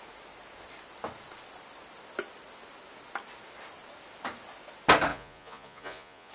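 Several light, separate clicks about a second apart as the multicooker's front-panel buttons are pressed, then a louder knock about five seconds in as the oil bottle is set down on the counter.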